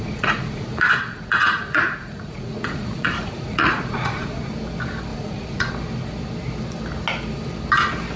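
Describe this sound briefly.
Close-up mukbang eating sounds: chewing and lip-smacking on a mouthful of rice and chicken, heard as a string of short, sharp smacks and clicks, with a fork clinking against a ceramic plate.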